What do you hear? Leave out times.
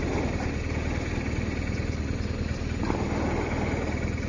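BMW R1200 RT's boxer-twin engine idling steadily while the bike stands in traffic, with a few passing swells of hiss.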